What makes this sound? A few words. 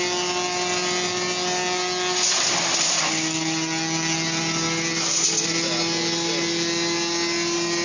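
wood chipper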